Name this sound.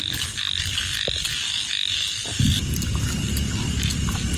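frog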